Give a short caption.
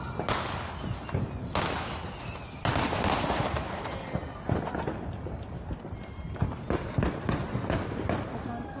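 Consumer fireworks going off: repeated sharp cracks and bangs throughout.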